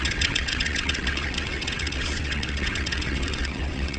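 Spinning reel being cranked in, a fast run of small clicks that thins out about three and a half seconds in, over a steady low rumble.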